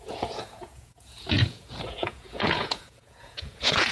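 Handling noise from a phone and a cardboard toy box being moved about: faint rustling with three sharp knocks about a second apart, the last near the end.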